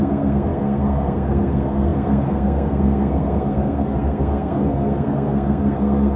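A Saab 340B's General Electric CT7 turboprop engines and propellers running at taxi power, heard inside the cabin: a steady low drone with several even humming tones, unchanging throughout.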